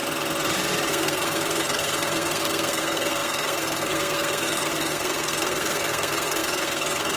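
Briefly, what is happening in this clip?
Film projector running: a steady mechanical whirr and rattle from its motor and film-advance mechanism.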